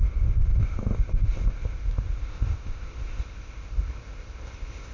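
Wind buffeting the microphone over the low rumble of a moving sportfishing boat, with a run of dull thumps from about one to three seconds in.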